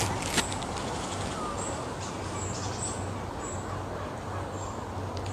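Woodland ambience: a steady hiss with short, high bird chirps every second or so. A couple of sharp knocks near the start are footsteps on the wooden footbridge boards.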